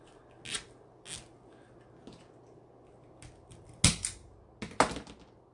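A few sharp plastic clicks and snaps from zip ties being pulled tight on a wire flower board, the loudest about four seconds in and another about a second later.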